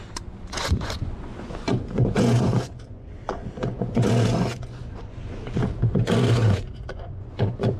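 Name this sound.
impact driver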